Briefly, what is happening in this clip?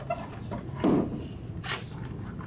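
Scattered light rubbing, splashing and clicking as a scooter is washed by hand.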